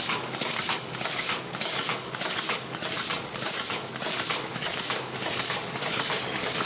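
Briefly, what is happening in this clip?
Plastic wicketer bag-making machine running.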